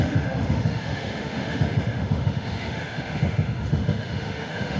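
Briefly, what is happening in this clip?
Passenger train hauled by a ChS4 electric locomotive rolling past close by. The wheels click in a steady rhythm over the rail joints.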